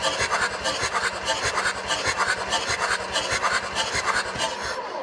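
Audi 2.5 TDI V6 diesel turned over by its starter motor with all glow plugs removed, a fast, even rhythm that fades out about five seconds in. This is a cold compression test on the fourth cylinder, which builds under 5 bar: weak compression.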